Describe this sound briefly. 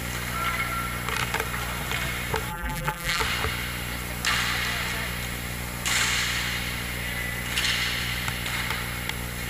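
Inline hockey play on a rink floor: repeated short bursts of skate wheels rolling and scraping, with a few sharp clicks of sticks or puck, over a steady low hum.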